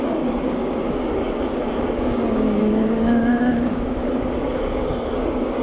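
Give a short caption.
Wind rushing over the GoPro microphone and tyres rolling on asphalt as an e-mountain bike coasts fast downhill.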